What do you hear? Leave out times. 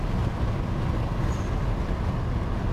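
Mapped Subaru WRX STI's turbocharged flat-four engine pulling hard, its pitch rising several times as it revs through the gears, heard from inside the cabin over steady road noise. A few sharp clicks come in between.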